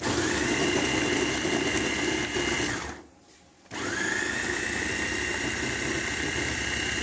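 Electric food chopper chopping cubes of raw ginger in two pulses of about three seconds each. Each time, the motor whine rises as the blades spin up and drops as it cuts off.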